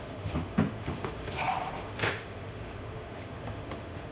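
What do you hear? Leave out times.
Close-up eating sounds: wet chewing with scattered lip smacks and mouth clicks.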